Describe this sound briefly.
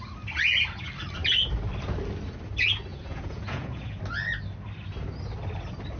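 Budgerigars chattering.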